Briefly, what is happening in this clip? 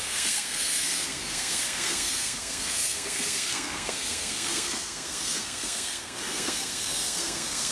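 Narrow-gauge Victorian Railways NA-class 2-6-2T steam tank locomotive 12A moving off slowly. Loud steam hisses from its open cylinder drain cocks, with chuffs from its exhaust at an uneven beat.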